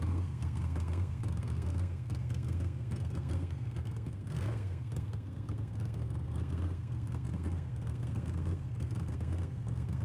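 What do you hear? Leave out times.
A motor vehicle engine running steadily at a constant pitch.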